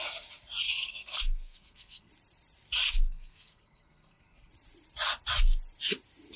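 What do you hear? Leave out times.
Pencil writing hiragana on the paper of a practice workbook resting on a pad: short scratchy strokes in quick groups, separated by brief pauses, each stroke with a faint low thud.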